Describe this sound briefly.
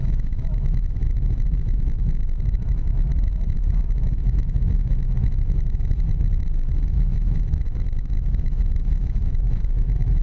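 Suzuki Grand Vitara driving through deep snow, heard from inside the cabin: a steady low rumble of engine and tyres.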